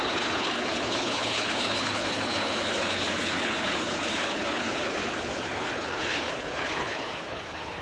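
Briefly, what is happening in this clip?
Airbus A400M Atlas's four Europrop TP400 turboprops and eight-bladed propellers in a low flypast.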